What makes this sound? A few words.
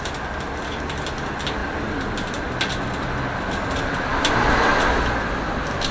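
probe cable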